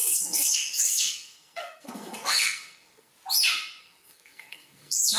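Young macaques giving short, high-pitched squeals, about five separate calls spaced roughly a second apart.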